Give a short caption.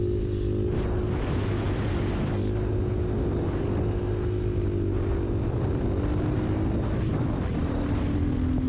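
2017 KTM 500's single-cylinder four-stroke engine running while the bike cruises down a paved road, with heavy wind noise on the microphone.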